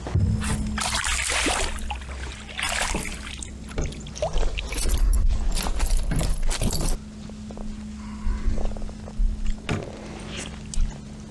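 Water splashing and net and tackle rattling as a hooked smallmouth bass is landed in a landing net beside a kayak and handled, in irregular bursts that are busiest in the first half, over a steady low hum.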